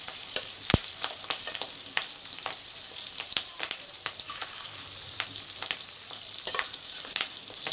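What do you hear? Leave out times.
Fish roe frying in hot oil in a kadai: a steady sizzle full of small pops and crackles, with a metal spatula now and then stirring and scraping in the pan.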